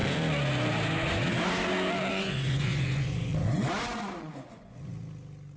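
Car engine revving hard, its pitch rising and falling, with a loud rushing noise of tyres spinning in a burnout. The noise eases off about four seconds in, leaving a lower steady engine note that fades out near the end.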